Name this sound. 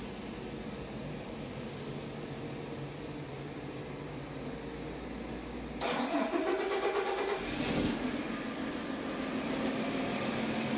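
diesel engine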